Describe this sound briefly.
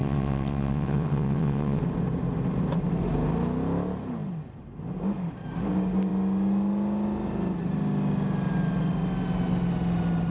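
McLaren M10B Formula 5000's 5-litre Chevrolet V8, heard from the cockpit as the car slows under a red flag.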